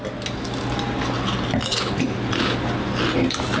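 Crunchy potato chips being chewed and a crinkly plastic chip bag being handled: a dense run of small crackles and clicks with a few sharper knocks, over a low steady hum.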